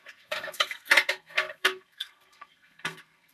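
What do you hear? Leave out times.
Plastic and steel kitchen containers being handled and set down on shelves.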